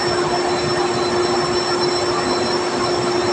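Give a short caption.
Drilling rig machinery running.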